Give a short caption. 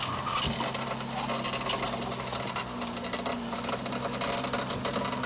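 An engine running steadily.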